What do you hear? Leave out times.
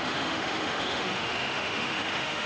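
Steady street traffic noise.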